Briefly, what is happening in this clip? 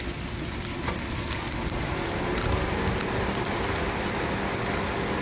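Steady rain.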